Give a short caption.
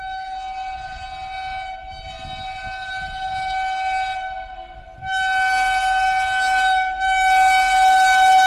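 A WAP7 electric locomotive's horn sounds three long, steady blasts with short breaks between them. Each blast is louder than the one before as the passenger train approaches.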